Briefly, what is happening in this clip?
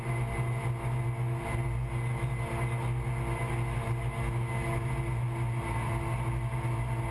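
Suzuki Swift Sport's 1.6-litre four-cylinder engine running hard at track speed, heard inside the cabin over road and wind noise.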